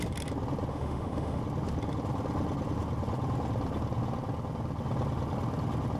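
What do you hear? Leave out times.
Cessna 150's four-cylinder Continental O-200 engine and propeller running steadily at a constant power setting, with a few faint short clicks over the drone.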